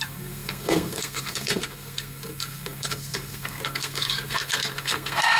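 Irregular clicks and knocks of hands working the metal side panel and fittings of an EMI 2005 TV camera, with a brief, louder scraping sound near the end.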